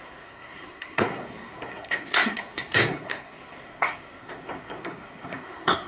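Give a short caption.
A metal spoon and a small stainless steel pot clinking and scraping. A few sharp clinks come first.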